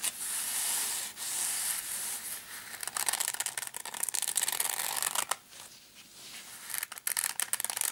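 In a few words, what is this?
fingernail scratching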